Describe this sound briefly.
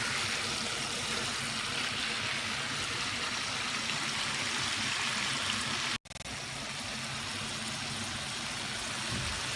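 Chicken breasts sizzling in oil on a grill pan, a steady frying hiss.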